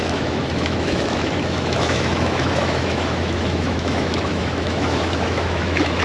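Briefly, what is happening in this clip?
Steady wind and water noise over the microphone.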